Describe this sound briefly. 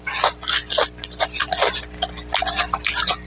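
Close-miked eating sounds.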